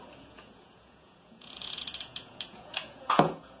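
Handling noises of a painted tin can and a thick cotton cord being pressed onto it with hot glue. A short scratchy rasp comes about halfway through, then a few light clicks and one sharper knock near the end.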